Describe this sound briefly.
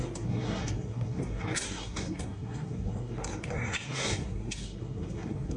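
A man slurping and chewing a mouthful of mixed noodles eaten with chopsticks.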